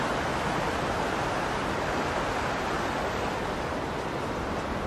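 Steady, even rushing noise with no distinct events, easing slightly near the end.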